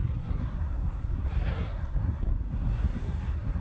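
Wind buffeting the microphone: a continuous, uneven low rumble.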